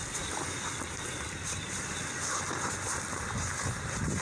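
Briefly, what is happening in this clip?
Steady outdoor noise with scattered small crunches and rustles, like handling on snow and ice.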